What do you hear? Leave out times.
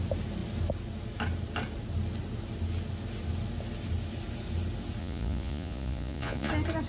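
Diced onions sizzling in hot oil in a frying pan while being stirred with a silicone spatula.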